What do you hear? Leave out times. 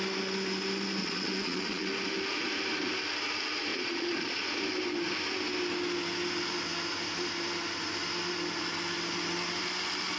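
Countertop blender motor running steadily with a constant hum, blending banana, blueberries, almonds and milk into a smoothie.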